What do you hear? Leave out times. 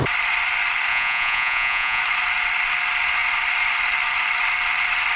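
A steady hiss with no clear source, strongest in the upper-middle range.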